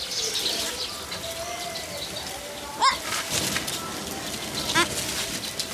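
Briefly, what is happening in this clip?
Goat bleating.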